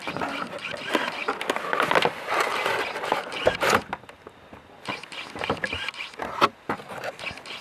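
Cardboard box being opened and handled: rustling and scraping with scattered sharp clicks and knocks as the packaging is pulled apart and the inner tray is slid out.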